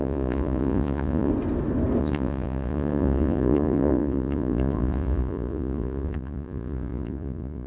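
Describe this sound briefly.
Airbus A330 twin-engine jet airliner climbing overhead.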